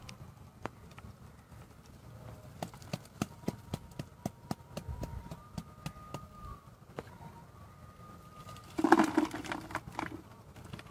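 Bamboo ghuni fish trap being handled: a run of sharp, irregular clicks and taps from its slats and catch. About nine and a half seconds in comes a short, louder call that sounds like a voice.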